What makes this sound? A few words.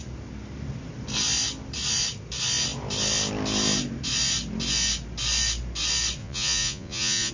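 grinder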